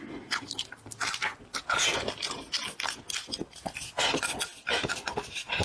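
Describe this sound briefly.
A person chewing food close to the microphone, with irregular crunches and wet mouth clicks.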